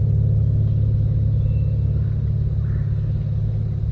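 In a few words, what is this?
motor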